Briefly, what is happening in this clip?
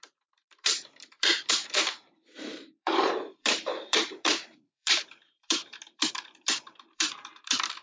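Small magnetic balls clicking and snapping together as they are placed one by one, in quick irregular runs of sharp clicks, with a few longer stretches of scraping rattle.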